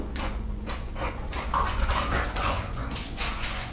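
A boxer dog panting, short noisy breaths coming a few times a second.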